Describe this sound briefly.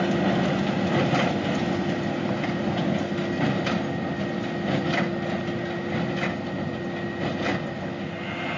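Massey Ferguson 2270XD large square baler and its tractor running in the field, a steady drone with a whine.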